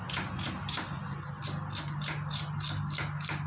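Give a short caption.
Kitchen knife chopping celery stalks on a plastic cutting board.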